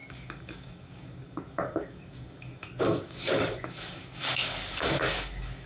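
A small cup knocking and scraping against a steel mesh sieve and bowl while cornflour is tipped in to be sifted. A few faint clicks come first, then louder scraping and clinking in the second half.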